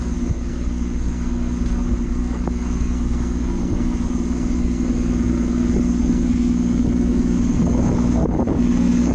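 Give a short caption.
Articulated city bus's diesel engine idling steadily with a constant low hum, the bus standing still in deep snow.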